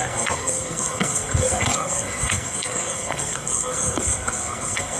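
Footsteps climbing concrete steps: sharp taps at a steady walking pace, about three every two seconds.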